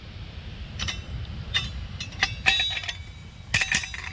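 Stainless-steel twig stove being handled over the fire pit: a string of sharp metallic clinks, each with a brief ring.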